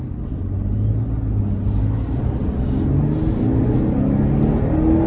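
2022 Toyota Tundra's twin-turbo V6 under full-throttle acceleration, heard from inside the cab. The engine note climbs in pitch and drops back at each upshift of the 10-speed automatic, getting louder as the truck gathers speed.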